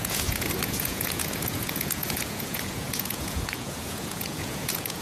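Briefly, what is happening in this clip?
Campfire crackling steadily with many sharp pops.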